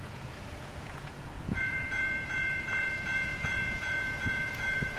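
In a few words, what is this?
crossing bell, train horn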